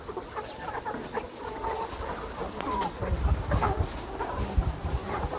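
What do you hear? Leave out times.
A crowd of caged brown laying hens clucking and calling, many short calls overlapping.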